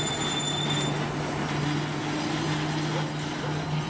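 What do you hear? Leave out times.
Freight train of tank cars rolling slowly past with a steady rumble of wheels on rail and a low drone.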